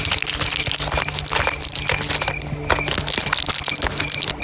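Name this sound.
stirring and pouring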